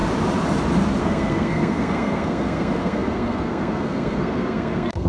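Commuter train running past a station platform: a loud, steady rumble and rush with a faint high whine. It cuts off abruptly near the end and gives way to gusty wind buffeting the microphone.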